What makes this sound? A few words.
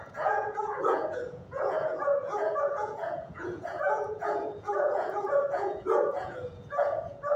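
dog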